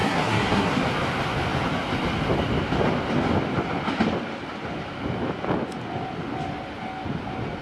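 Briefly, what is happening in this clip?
Tobu Tojo Line electric train accelerating away.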